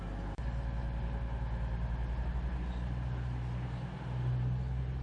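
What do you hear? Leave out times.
Class 222 Meridian diesel multiple unit pulling out of the station.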